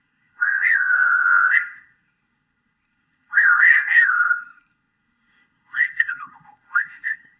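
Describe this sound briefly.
African grey parrot whistling.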